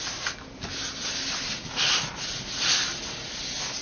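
A sheet of origami paper rubbing and sliding under the fingers as it is folded in half into a triangle and its edges lined up: several soft swishes of paper.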